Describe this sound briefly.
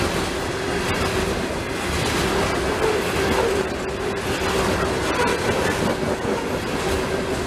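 Loaded coal hopper cars of a freight train rolling past at track speed: a continuous rumble and clatter of steel wheels on the rails, with a steady hum.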